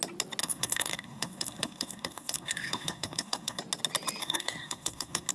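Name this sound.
knife on bamboo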